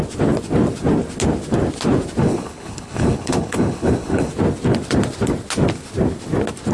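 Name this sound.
campfire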